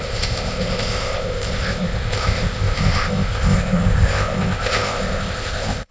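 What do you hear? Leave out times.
Truck engine running steadily with a low hum.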